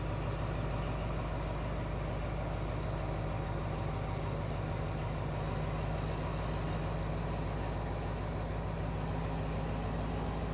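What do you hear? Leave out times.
Alstom AHK diesel-electric locomotive's engine running loudly as it pulls a passenger train away from the station.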